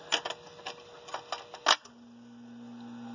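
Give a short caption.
A string of light clicks and taps.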